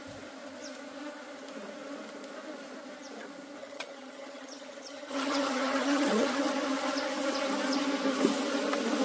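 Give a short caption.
Honeybees buzzing steadily in a swarm, with a dense drone of many wingbeats.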